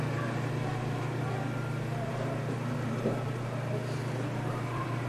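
Steady low hum, with a faint murmur of distant voices above it.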